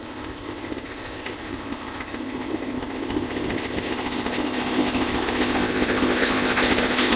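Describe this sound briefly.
LMS Royal Scot class 46115 Scots Guardsman, a three-cylinder 4-6-0 steam locomotive, passing at speed at the head of a train of coaches.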